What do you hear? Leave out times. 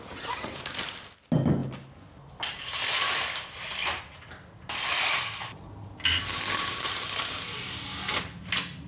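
A person moving about and handling things.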